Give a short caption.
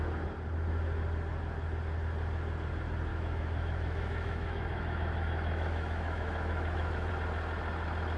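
Diesel railcar engine idling while stopped at the station, a steady low hum.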